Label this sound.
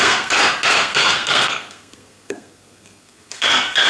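mallet and gouge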